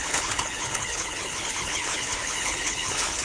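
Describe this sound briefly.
WPL B-1 1:16 RC military truck's small electric motor and gearbox whining as it drives over dirt and gravel, the pitch wavering with the throttle, with scattered clicks and crunches from the tyres and drivetrain.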